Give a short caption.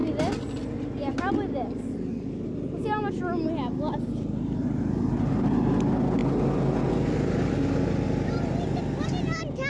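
An engine runs steadily.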